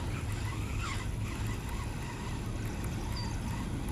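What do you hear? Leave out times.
Steady, fluctuating low rumble of wind buffeting the action camera's microphone, with a few faint higher chirps.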